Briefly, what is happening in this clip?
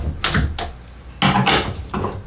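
Knocks and clicks of an angle grinder and sanding-drum attachment being fitted and clamped in place.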